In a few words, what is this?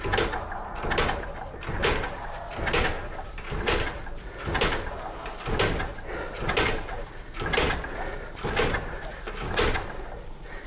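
kick-starter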